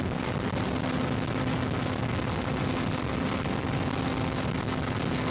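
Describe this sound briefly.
Honda CB400 motorcycle engine running steadily at highway cruising speed, mixed with a constant rush of wind and road noise.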